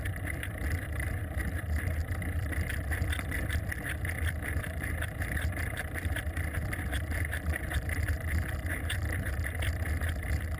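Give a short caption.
Steady low rumble picked up by a bicycle-mounted GoPro camera while riding on asphalt: wind over the camera and the bike's tyres and frame vibrating on the road surface.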